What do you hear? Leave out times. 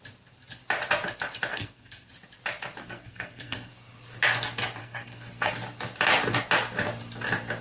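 Irregular small clicks, taps and rattles of a stepper motor and its M3 bolts being handled and fitted to the motor mount.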